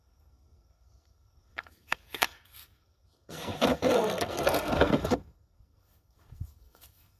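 A few sharp metallic clicks from loading a Ramset powder-actuated tool, followed about three and a half seconds in by some two seconds of loud rustling as a sweatshirt brushes right against the microphone.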